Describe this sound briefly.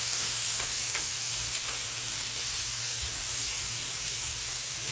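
Pork chops sizzling on a hot Blackstone flat-top griddle, a steady frying hiss, with a few light clicks from tongs.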